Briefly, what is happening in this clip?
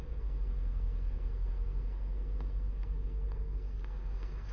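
Car engine idling.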